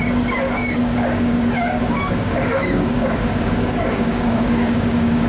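Cabin sound of a ZiU-683B articulated trolleybus: a steady hum holding one constant tone, with indistinct passenger voices during the first half.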